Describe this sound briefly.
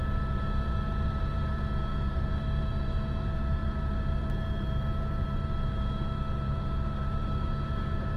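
Helicopter in steady flight, heard from inside the cabin: a constant low rotor drone with a steady whine above it.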